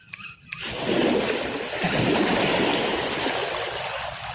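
A small sea wave washing in against the concrete blocks at the foot of a seawall: a rush of water that swells about a second in and dies away over the next few seconds.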